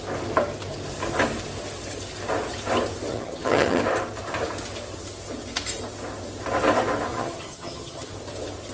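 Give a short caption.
A wooden spatula stirring and scraping onion and garlic frying in a nonstick pan, in irregular strokes over a soft sizzle. A low steady hum sits underneath.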